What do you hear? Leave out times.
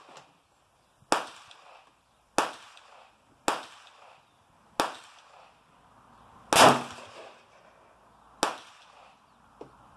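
Gunshots on a shooting range.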